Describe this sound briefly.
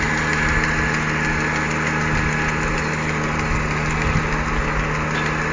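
Engine of a rice transplanter running at a steady pace, a constant low hum that does not change.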